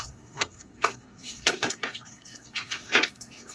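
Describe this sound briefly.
Irregular light clicks, taps and rustles of small objects being handled, with no steady sound behind them.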